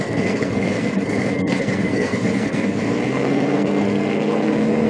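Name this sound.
car engine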